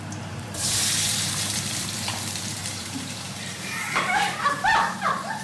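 Chopped tomatoes, green chili and ginger hitting hot oil in a frying pan: a sudden loud sizzle about a second in that then settles into steadier frying. Brief voices come in near the end.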